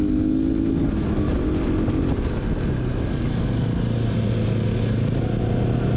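Motorcycle engine running on the move. Its note rises slightly at first, then drops to a steady lower note from about three seconds in.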